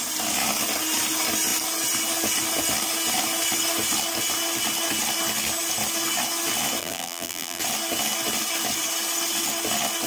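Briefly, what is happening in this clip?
Electric hand mixer beating eggs with sugar in a plastic bowl.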